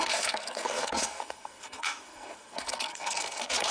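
Cardboard box being pried open by hand: irregular clicks, scrapes and crackle of the flaps and packaging, with a sharper scrape about two seconds in.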